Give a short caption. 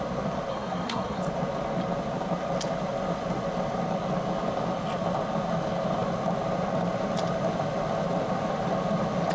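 Steady hum of a tabletop hot pot cooker running under a simmering pot, with a few sharp clicks of chopsticks against the dishes.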